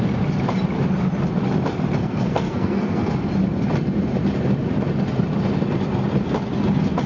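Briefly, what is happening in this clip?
Passenger train hauled by a G22 diesel locomotive pulling out of a station. Its coaches roll past steadily, with the wheels clicking over rail joints and switches.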